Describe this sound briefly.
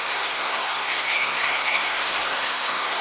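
Light rain falling steadily in woodland, an even hiss. Birds chirp now and then over it.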